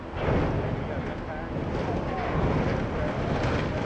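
Steady, loud rush of high river water pouring through the dam's spillway gates.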